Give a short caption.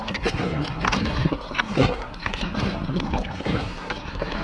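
Water splashing and lapping around a paddle board, with irregular knocks and low thumps against the board and wind on the microphone.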